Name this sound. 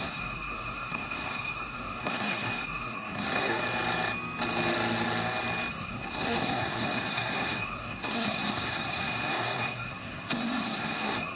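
wood lathe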